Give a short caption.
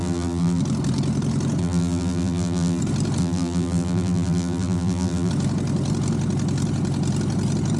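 Air-cooled 1600 cc VW aircraft conversion engine, magneto-fired with dual Solex carburettors, starting for the first time after a rebuild and years in storage. A couple of thumps.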